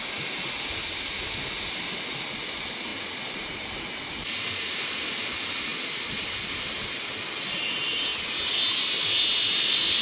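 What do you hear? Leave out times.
A steady, high-pitched, shrill chorus of insects in tropical vegetation.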